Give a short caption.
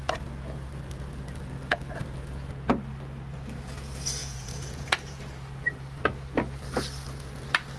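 Steady low electrical hum from a waffle-iron station, with about ten scattered sharp clicks and taps of kitchen work.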